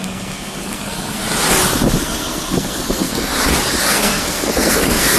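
Wind buffeting the microphone outdoors, picking up from about a second in as a run of irregular gusts.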